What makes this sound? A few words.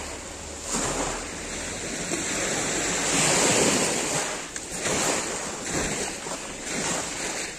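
waves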